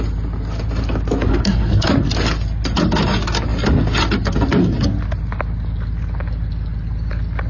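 Knocks, clicks and rattles from a purple martin house being handled and closed up, loudest about one and a half, three and a half and four and a half seconds in, then lighter handling ticks over a steady low rumble.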